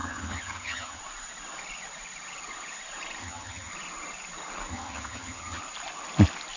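Steady high-pitched chorus of insects chirring. A brief low thump about six seconds in, and a softer one near the end.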